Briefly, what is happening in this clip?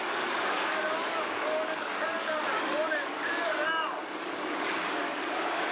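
A pack of dirt-track sport modified race cars running at race speed, their engines rising and falling in pitch as they work through the turns, over a steady wash of engine noise from the field.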